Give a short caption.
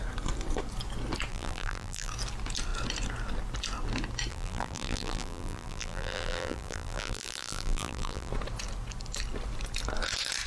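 Close-miked crunching and cracking of cooked crab shells being bitten open, with chewing between the cracks.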